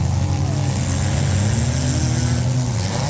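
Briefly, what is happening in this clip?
Several stock compact car engines running and revving at once, their pitch repeatedly climbing and falling as the cars push and spin in the dirt.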